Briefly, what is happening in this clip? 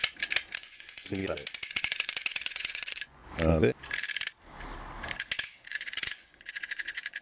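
A lock pick worked against the spring-loaded pins of a pin-tumbler cylinder held under a tension wrench: rapid runs of small metallic clicks that come in spurts. The cylinder is fitted with spool security pins and does not open.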